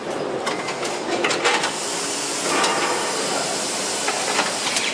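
Car assembly-line factory noise: a steady hiss that swells from about one and a half seconds in to about five, with scattered clicks and metallic knocks from tools and parts throughout.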